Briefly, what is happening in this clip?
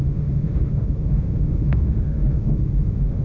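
Steady low rumble of a Lastochka (Siemens Desiro RUS) electric train running along the track, heard from inside the passenger car, with a few faint clicks.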